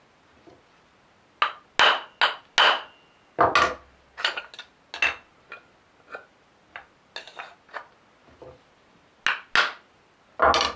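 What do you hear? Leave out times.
Small hammer tapping a traditional wooden hand plane to set its blade and wedge: a series of sharp knocks in two clusters, some with a short metallic ring.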